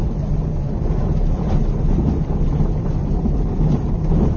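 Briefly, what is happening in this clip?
A vehicle driving slowly over a cobblestone street: engine and tyre noise as a steady low rumble, with a few faint ticks.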